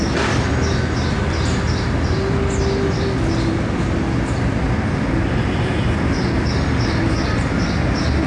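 Steady city street noise: a low traffic rumble, with groups of short high chirps and one sharp click about half a second in.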